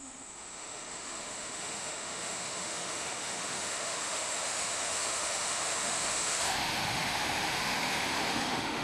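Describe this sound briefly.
Anar (flower-pot) fountain fireworks mounted on a spinning fan's blades, hissing steadily as they spray sparks.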